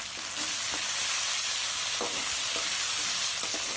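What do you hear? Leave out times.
Chopped onion, capsicum and chilli sizzling in hot oil in a wok as they are stir-fried with a metal spoon: a steady hiss with several sharp taps and scrapes of the spoon against the pan.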